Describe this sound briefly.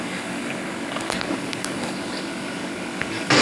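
Konica Minolta PagePro 1500W laser printer starting a test print: after a few faint clicks.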